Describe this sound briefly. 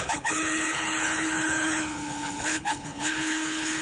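Steam locomotive working hard as it pulls its train away.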